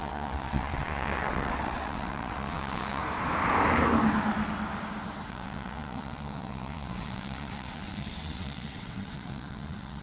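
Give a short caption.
Distant airliner's jet engines running with a steady hum and a thin high whine, while cars pass close by on the road.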